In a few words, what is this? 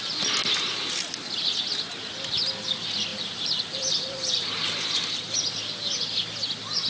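toad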